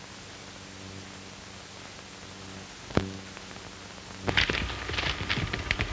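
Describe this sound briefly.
Steady hiss and low hum of an early sound-film optical track, with scattered sharp pops.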